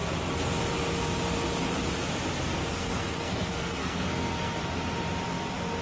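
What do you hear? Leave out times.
Isuzu-chassis Victory Mark III regenerative-air street sweeper running, its engine and vacuum blower making a steady drone with a held whine, slowly getting a little quieter.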